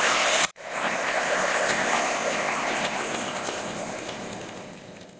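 Chicken sizzling in a hot non-stick pan as water is poured in. The hiss breaks off for an instant about half a second in, then returns and dies away over the last two seconds as the water cools the pan.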